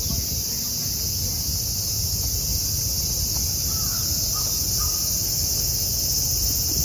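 Cicadas in summer chorus, a loud, steady high-pitched buzz, with a few faint crow caws about halfway through. A low rumble runs underneath, with a brief low thump near the end.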